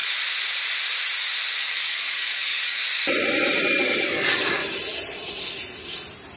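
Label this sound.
air pump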